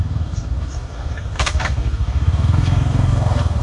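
A low engine running steadily, growing louder about halfway through. A short double click comes about one and a half seconds in, and small birds chirp a few times in the first second.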